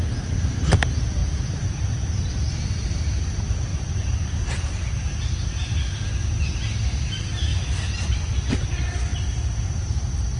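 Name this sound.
background rumble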